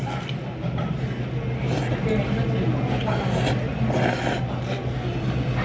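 Indistinct voices in a busy ramen shop over a steady low hum.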